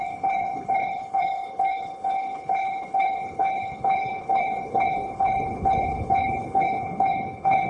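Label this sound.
crossing bell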